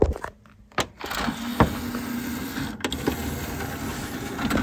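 A few sharp clicks and knocks, then the motorised DVD tray mechanism of a Toshiba SD-V391U DVD/VCR combo whirring steadily for about four seconds as the disc tray slides open, with a click partway through, stopping suddenly at the end.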